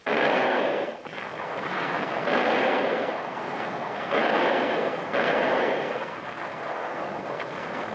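Artillery firing: four heavy reports in the first six seconds, each dying away slowly, followed by a steady din of battle noise.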